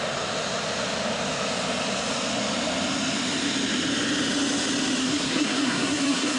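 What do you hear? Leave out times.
Pilatus PC-12 NG's single Pratt & Whitney PT6A-67P turboprop running at taxi power: a steady propeller drone with turbine whine, growing a little louder as the aircraft taxis closer.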